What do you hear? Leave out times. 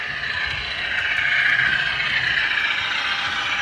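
HO scale model train running past on the layout: the whir of locomotive motors and gears with the clatter of wheels on the track.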